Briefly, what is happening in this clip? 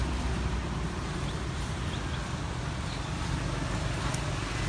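Steady low rumble of outdoor background noise, with a few faint short high chirps.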